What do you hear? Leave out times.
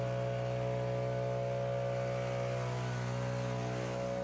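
Stihl BR 800 Magnum two-stroke backpack blower running.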